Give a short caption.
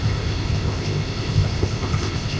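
Freight train hauled by a Freightliner Class 66 diesel locomotive passing over the level crossing.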